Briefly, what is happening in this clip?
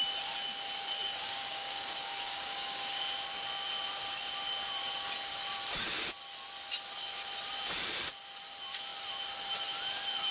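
CNC router spindle running at a steady high whine while its bit cuts into a wood panel, with a wavering tone that shifts in pitch as the machine moves.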